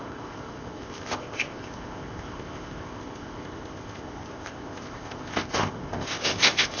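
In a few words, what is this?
plastic wrap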